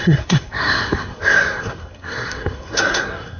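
A hiker breathing hard from climbing a steep, rocky trail: a quick series of puffing breaths, with a few light clicks of footsteps on rock.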